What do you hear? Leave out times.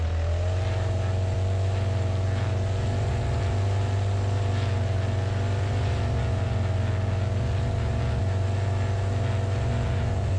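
String trimmer running steadily at speed, cutting grass.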